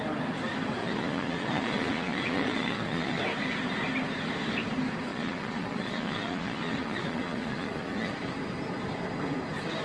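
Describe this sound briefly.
Train running steadily on the rails, heard from inside.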